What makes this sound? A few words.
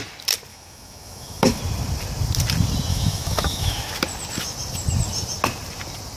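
wood splitting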